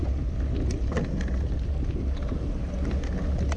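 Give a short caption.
Wind rumbling on a GoPro action camera's microphone as a mountain bike rolls at about 20 km/h over wet asphalt, with tyre hiss from the wet road and occasional small clicks and rattles from the bike.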